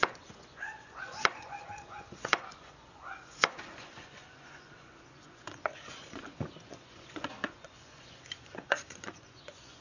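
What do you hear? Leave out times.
Chef's knife slicing a peeled raw potato on a wooden cutting board.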